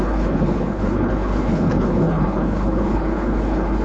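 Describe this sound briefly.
John Deere 710D backhoe's diesel engine running steadily at a constant speed while the hydraulics move the boom.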